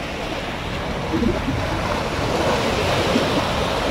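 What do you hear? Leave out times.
Sea surf washing against rocky shore ledges: a steady rushing noise that builds gradually.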